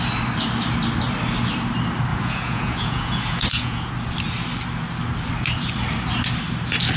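Folding pocket knife's blade flicked open, locking with a sharp double click a little after a third of the way in, followed by a few lighter clicks as the knife is handled and folded.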